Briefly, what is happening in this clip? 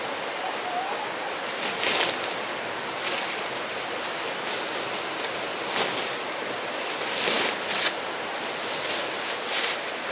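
Outdoor ambience: a steady high insect drone.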